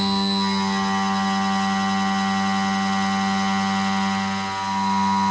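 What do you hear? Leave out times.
CNC router spindle running with a steady whine while a small insert end mill slots steel.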